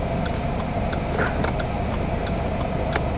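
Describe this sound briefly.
Steady low hum of a car's engine idling, heard from inside the car, with a faint, even ticking.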